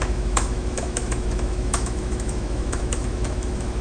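Typing on a computer keyboard: irregular, fairly quiet key clicks, with a faint steady hum beneath.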